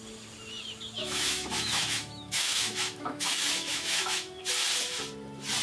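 Rice being winnowed on a round woven bamboo tray: the grains are tossed and caught in a dry rattling swish, repeated about once a second from about one and a half seconds in.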